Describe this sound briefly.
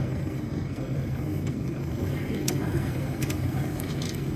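Steady low mechanical hum of a modified window-washer lift's motor, with a few light clicks now and then.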